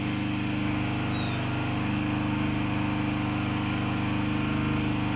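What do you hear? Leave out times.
A steady low machine hum holding several fixed tones without change, like a motor running.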